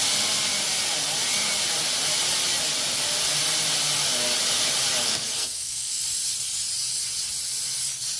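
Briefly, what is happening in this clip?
Air-powered angle grinder with a cutoff wheel cutting into a rusted exhaust flange nut and bolt. A steady air hiss runs under a whine whose pitch sags and wavers as the wheel bites.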